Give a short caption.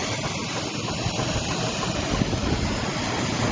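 Industrial bag sewing machine running, heard as a steady hissing, whirring machine noise.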